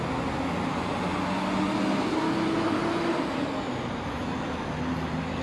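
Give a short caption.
Road traffic: motor vehicle engines running steadily.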